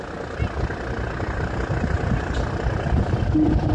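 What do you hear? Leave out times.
Wind buffeting the microphone in an uneven low rumble.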